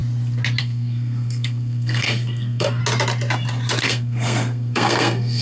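Handling noise from a motherboard with its CPU cooler being shifted and turned on a desk, its fan cable in hand. A few light clicks come first, then a cluster of clicks, knocks and rustling in the second half.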